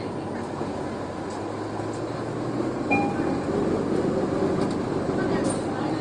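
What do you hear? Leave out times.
Inside a NovaBus LFS hybrid bus under way: the Allison EP 40 hybrid electric drive whines, rising and falling in pitch as the bus speeds up and slows, over the Cummins ISL9 diesel and road noise.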